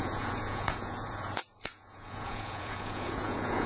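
Enfield No. 2 Mk I revolver's exposed lockwork being cycled: three sharp metallic clicks of the hammer and trigger parts. The first comes about a second in, and two follow close together about half a second later.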